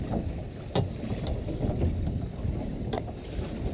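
Steady low rumble on board a small boat at sea, with wind on the microphone, and two sharp knocks: one about a second in, the other a little after three seconds.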